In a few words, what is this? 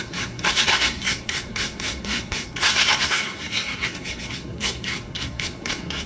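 scrub brush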